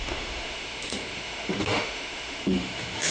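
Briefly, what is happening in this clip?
A few light clicks and knocks of a socket being fitted.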